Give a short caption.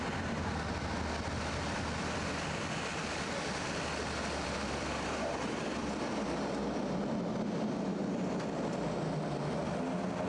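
Cabin noise of a de Havilland Canada DHC-6 Twin Otter during landing: its twin Pratt & Whitney PT6A turboprop engines and propellers give a loud, steady rush.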